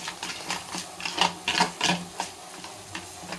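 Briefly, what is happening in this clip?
A steel spoon stirring a thick, wet spice paste in a stainless steel bowl.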